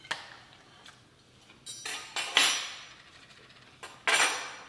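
Knife and fork clinking and scraping on dinner plates, with two louder rasping bursts, the first about two seconds in and the second just after four seconds.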